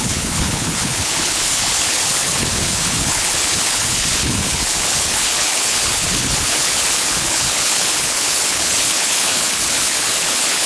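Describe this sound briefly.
Waterfall pouring into a pool.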